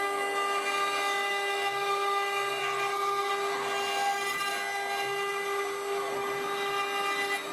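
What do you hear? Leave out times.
Stone CNC router spindle whining steadily at a high pitch as its tool cuts wet stone, with a gritty grinding noise under the whine and a few brief dips in level.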